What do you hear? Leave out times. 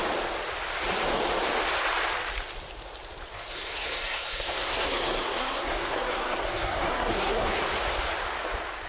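Ocean waves breaking and washing over rocks.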